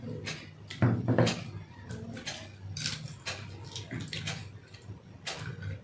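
A person eating biryani by hand: chewing and mouth smacks, with many small clicks of fingers and rice against a glass plate, several a second. There is a louder thump about a second in.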